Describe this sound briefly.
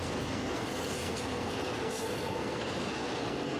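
Double-stack intermodal container train rolling past at steady speed. A continuous rumble of steel wheels on rail runs throughout, with clickety-clack over the rail joints.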